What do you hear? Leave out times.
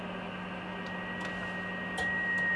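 Receiver hiss from the Icom IC-201 transceiver's speaker in SSB mode at full RF gain, with a thin steady whistle just under 2 kHz: the beat note of a 0.1 microvolt test carrier, just audible above the noise.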